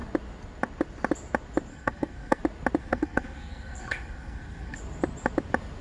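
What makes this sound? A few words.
oil can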